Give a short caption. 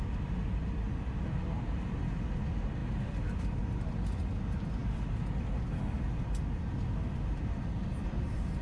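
Airbus A319 cabin noise during landing.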